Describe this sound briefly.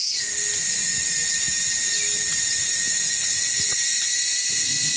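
Tropical insect chorus: a steady shrill high-pitched drone.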